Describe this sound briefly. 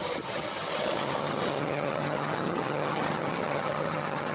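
Spring-steel sword blade held in a water trough.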